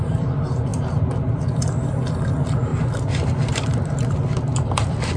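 Fingers pulling apart sauced barbecue ribs over clear plastic takeout containers: scattered small clicks and sticky handling noises, with one sharper click about five seconds in. A steady low hum runs underneath.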